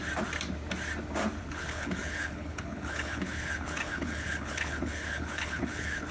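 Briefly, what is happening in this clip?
Epson XP-8500 inkjet photo printer running as it feeds paper and prints a print-head alignment pattern: a steady mechanical whir with many small clicks and ticks.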